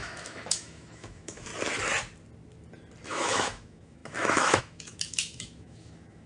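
A blade slicing the shrink-wrap on sealed trading-card hobby boxes: three scraping swishes about a second apart, with a few light clicks around them.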